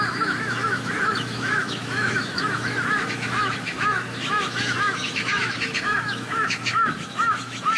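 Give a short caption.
Birds calling.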